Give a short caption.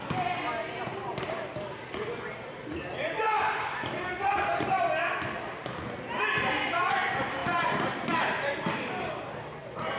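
Basketball dribbled on a hardwood gym floor, the bounces echoing in a large hall, with voices shouting in bursts over the play.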